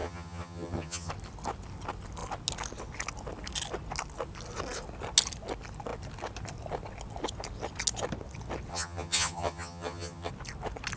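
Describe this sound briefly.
Close-miked chewing and biting of blanched blood cockles in dipping sauce.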